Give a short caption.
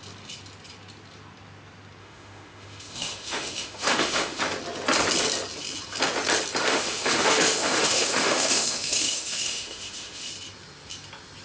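Plastic toys and frame of a Fisher-Price baby jumper clacking and rattling as a baby bounces in it.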